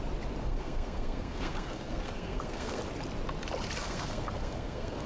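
Wind buffeting the microphone over lapping shallow water. A hooked flounder thrashes and splashes as it is scooped into a landing net, with a run of quick splashes from about one and a half seconds in to past the middle.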